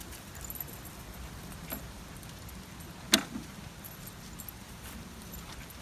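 Metal motorcycle pet carrier's front door being swung shut and latched: light metallic clinks and rattles, then one sharp clack about three and a half seconds in.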